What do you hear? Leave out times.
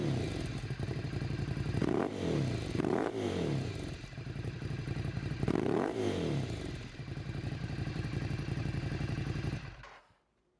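Ducati Scrambler's L-twin engine breathing through a Termignoni full-system exhaust with the dB killer removed.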